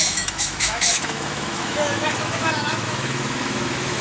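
A Tata Tigor's three-cylinder engine idling, then switched off with the ignition key about a second in, its low running note stopping.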